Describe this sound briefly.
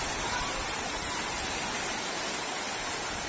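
Fast-flowing floodwater rushing down a street: a steady, even rush of water noise.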